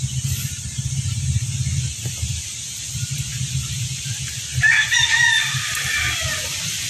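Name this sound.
rooster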